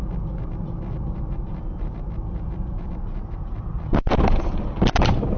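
Steady road noise inside a moving car, then a collision on a dashcam recording: two very loud crashing bangs about a second apart, with a shorter bang near the end.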